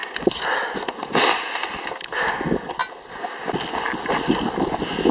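Footsteps on a stony mountain trail: scattered clicks and scuffs of boots on rock and gravel over light wind on the microphone, with one brief louder rush of noise about a second in.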